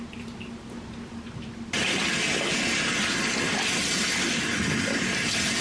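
Bathroom sink tap turned on about two seconds in and running steadily, splashing as foaming cleanser is rinsed off a face.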